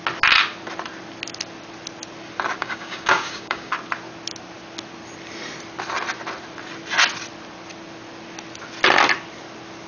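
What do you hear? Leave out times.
Small LEGO plastic pieces clicking and rattling between the fingers as an oxygen-tank piece is fitted onto a LEGO minifigure, with scattered sharper clicks.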